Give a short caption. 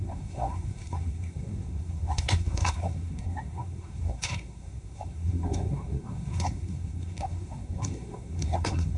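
Natal spurfowl pecking seed from a plastic bottle feeder: irregular sharp taps and clicks of beaks striking the plastic and the grain, over a steady low rumble.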